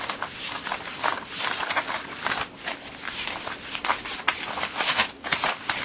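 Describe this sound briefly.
US paper dollar bills being counted by hand: a quick, uneven run of crisp flicks and rustles as notes are peeled off a stack one after another.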